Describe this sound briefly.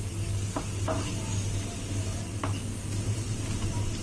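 Onion pakoras sizzling steadily as they deep-fry in hot mustard oil, with a few short taps and scrapes of a wooden spatula against the pan as the fritters are turned over.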